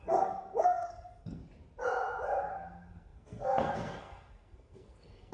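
A dog barking, about four separate barks with short pauses between them.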